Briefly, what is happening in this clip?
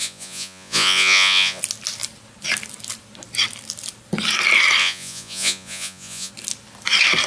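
A metal spoon stirring thick oat-flake and banana batter in a bowl: wet scraping and clicks against the bowl.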